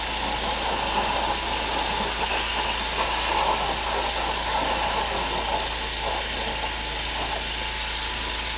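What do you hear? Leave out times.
High-pressure drain jetter running steadily while its hose and nozzle are fed down a greasy restaurant drain, a continuous machine drone with water hiss.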